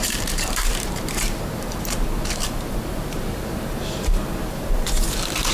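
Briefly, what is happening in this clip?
Trading-card pack wrappers being torn open and handled: scattered, irregular sharp crinkles and rips of the wrapper material, fairly quiet.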